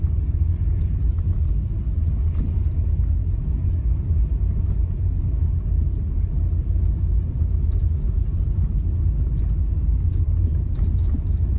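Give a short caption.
Car driving slowly over a cobblestone street: a steady low rumble of tyres and road.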